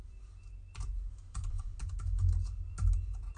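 Computer keyboard being typed on: a run of irregular key clicks as a file name is entered, over a steady low hum.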